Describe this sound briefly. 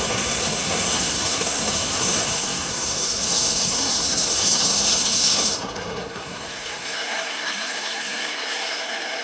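Wood lathe running with a turning tool cutting a spinning square hardwood blank, a steady hum under a rough cutting noise.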